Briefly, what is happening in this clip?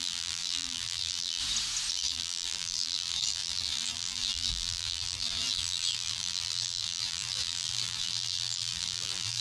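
Many small songbirds chirping and twittering together, a busy chorus of short, high, overlapping calls that never lets up.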